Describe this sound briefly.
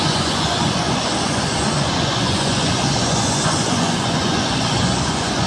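Steady, even noise of jet airliner engines running on the apron and taxiway, with no single event standing out.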